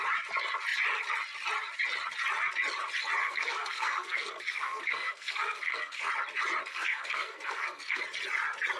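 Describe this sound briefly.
Hand-milking a Holstein Friesian cow.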